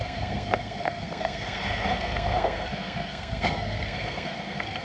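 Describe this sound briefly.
Underwater ambience at the sea bottom: a steady hiss and rush of water, broken by a handful of sharp clicks and cracks.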